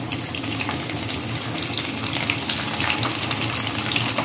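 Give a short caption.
Chicken and vegetable skewers deep-frying in hot oil, a dense sizzle full of fine pops. It grows a little louder as the oil bubbles up around the food.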